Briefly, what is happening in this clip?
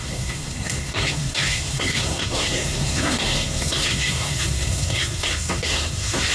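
Egg, diced pork and greens frying in a hot wok, sizzling steadily, while a metal spatula scrapes and clacks against the wok as the food is stirred.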